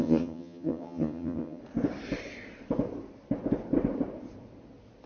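A man's stifled laughter behind a hand over his mouth: short breathy giggles in uneven pulses that die away near the end.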